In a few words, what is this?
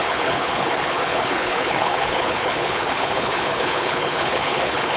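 belt sander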